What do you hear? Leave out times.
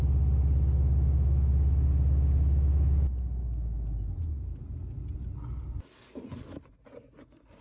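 Loud, low rumble of road and engine noise heard inside a moving car's cabin.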